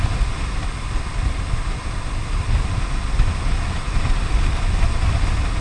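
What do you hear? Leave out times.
Kawasaki W800's air-cooled parallel-twin engine running steadily while cruising on the open road, mixed with wind rushing over a chest-mounted action camera's microphone.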